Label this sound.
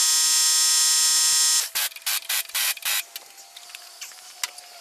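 motor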